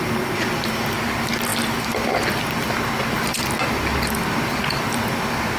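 Close-miked chewing of a mouthful of macaroni and cheese: soft, wet, squishy mouth sounds, with a few short sharp clicks, the loudest a pair a little under halfway through.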